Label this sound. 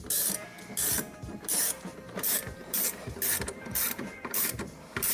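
ratchet wrench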